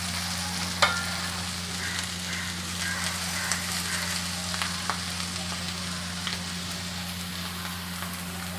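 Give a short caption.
Diced boiled potatoes with cumin seeds sizzling steadily in oil on an iron tawa as they fry to a crisp brown.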